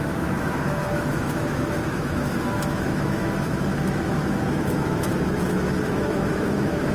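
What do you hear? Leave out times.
Steady cabin noise of a jet airliner taxiing: a low, even drone of the engines at taxi power and the airflow, with a few faint ticks.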